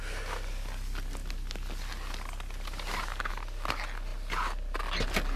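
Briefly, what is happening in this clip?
Footsteps crunching on packed snow.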